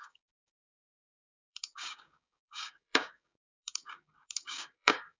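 About a dozen short, sharp clicks and taps in irregular clusters, starting about one and a half seconds in, two of them with a low thump.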